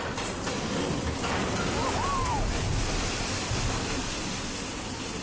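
Concrete building frame breaking up and collapsing under a hydraulic excavator: a few sharp cracks and knocks, then a crashing rumble of falling concrete that is loudest two to three seconds in and dies away, over the excavator's engine.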